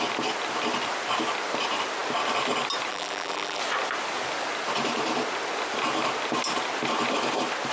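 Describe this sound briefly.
A wooden graphite pencil scratches across paper in many short strokes, drawing and shading.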